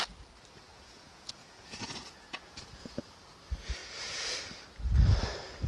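Scattered small clicks and rustling of a heavy lawn-mower rear axle with both tyres being carried on gravel, then a dull low thud a little after four and a half seconds in as it is set down.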